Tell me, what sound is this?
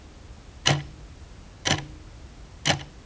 Sound effects > Objects / House appliances
Date YMD : 2025 July 12 Location : Albi 81000 Tarn Occitanie France. Sennheiser MKE600 P48, no filter. Weather : Processing : Trimmed in Audacity.